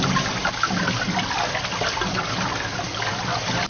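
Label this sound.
water tap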